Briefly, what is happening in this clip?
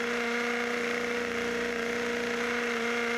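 HPI Baja 5B SS's small two-stroke petrol engine running at a steady high pitch.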